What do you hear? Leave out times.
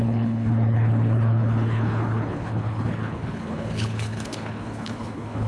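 The 302 Ford V8 of a 1934 Ford coupe hot rod idling steadily, a low even hum through its exhaust.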